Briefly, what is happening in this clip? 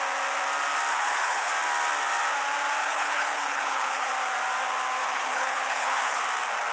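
Suzuki GSX-R1000 inline-four engine running hard at high revs, heard from onboard.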